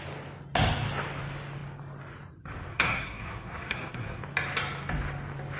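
Plastic trowel pressing and smoothing wet cotton-fibre wall coating on a wall: about five sudden scraping strokes, each starting sharply and fading, the loudest about two and a half seconds in, over a low steady hum.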